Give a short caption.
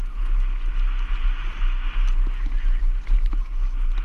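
Mountain bike running fast down a rough dirt singletrack, heard from a rider-mounted action camera: a steady deep rumble of wind buffeting the microphone.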